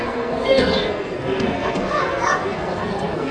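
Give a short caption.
Background chatter of visitors, with children's voices and shouts mixed in, echoing in an enclosed hall.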